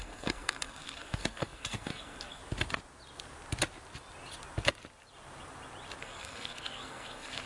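Claw hammer knocking on old roofing nails in the stripped roof deck to get rid of them: a series of sharp knocks, some in quick pairs, over the first five seconds, then a pause.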